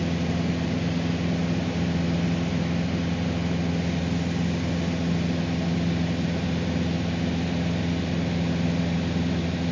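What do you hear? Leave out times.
Cessna 150's Continental O-200 four-cylinder engine and propeller droning steadily in flight, heard from inside the cabin, with a constant low hum and a rushing hiss of air.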